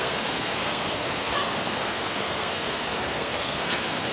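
Steady, even outdoor background hiss with no distinct event, broken only by two faint clicks about three and a half seconds in.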